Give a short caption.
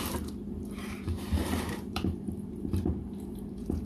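Mayonnaise-dressed pasta salad being stirred in a ceramic bowl with a metal utensil: soft wet squishing with irregular light clicks and scrapes of metal on the bowl.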